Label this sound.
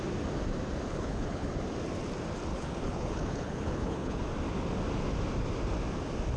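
ocean waves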